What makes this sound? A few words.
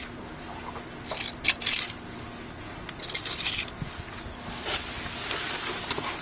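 scraping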